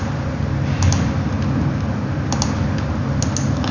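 A few light computer mouse clicks, some in quick pairs, over a steady low background hum.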